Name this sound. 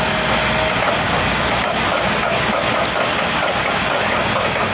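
excavator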